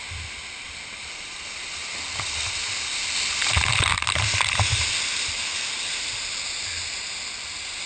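Whitewater rapid rushing steadily around a kayak. About three and a half seconds in, a loud burst of splashing with low thumps lasts over a second as the boat drops through the rapid and spray washes over the camera.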